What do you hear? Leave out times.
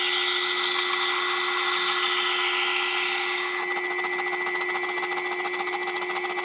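Steel saw-blade edge held against a wheel turning on an electric motor, a steady rubbing grind.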